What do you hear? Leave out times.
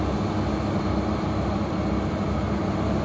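Heavy road-construction machinery engines running steadily.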